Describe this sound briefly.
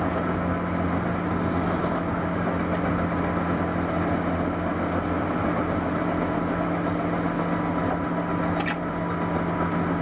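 Interior running sound of a JR 201 series electric train, heard inside one of its motor cars: a steady traction-motor hum over the rumble of wheels on rail.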